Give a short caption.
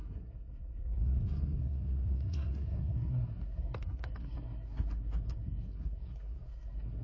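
Off-road vehicle on 35-inch tyres crawling a rough dirt trail, heard from inside the cab.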